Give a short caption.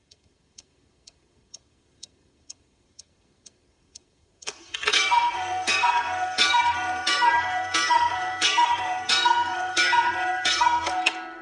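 Mechanical Black Forest cuckoo clock ticking faintly.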